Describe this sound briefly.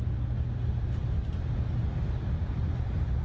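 Airport bus cabin noise while cruising along a highway: a steady low drone of engine and road rumble, with no change in pitch or level.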